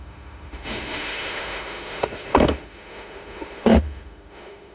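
Two short knocks from the rear-seat interior fittings being handled, about a second and a half apart, the second louder, after a brief rustle.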